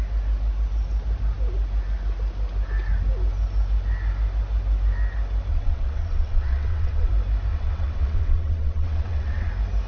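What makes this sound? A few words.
diesel train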